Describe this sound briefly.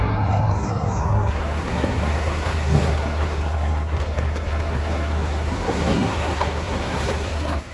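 Steady wash of moving water, like small waves on a lake shore.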